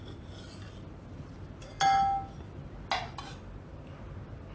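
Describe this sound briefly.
Stainless steel ladle scraping in a steel pot of syrup and clinking against the pot and a stainless steel serving dish.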